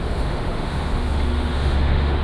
塘岐村, Beigan Township - In the playground
In the playground, Many soldiers are doing sports